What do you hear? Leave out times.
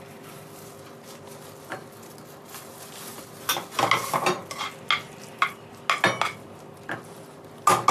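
A large kitchen spatula scraping and knocking against a cooking pot and frying pan in scattered short bursts, as spoonfuls of rice and stew mixture are scooped and layered into the pot.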